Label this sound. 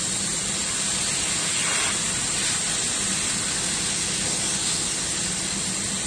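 laser cutter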